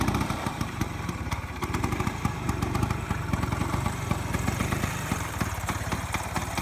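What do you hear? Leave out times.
Bajaj Priya scooter's two-stroke engine idling steadily just after being started.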